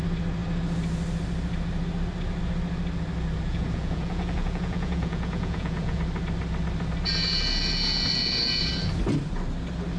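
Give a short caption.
Heavy truck engine running steadily while driving, a constant low drone.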